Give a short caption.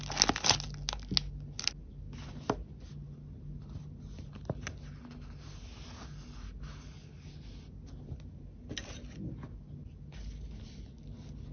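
Packaging being torn open and crinkled by hand.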